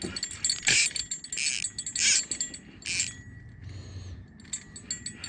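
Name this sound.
metal jingling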